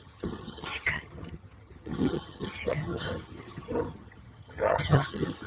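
Male lion giving a series of short, low calls, the loudest about five seconds in.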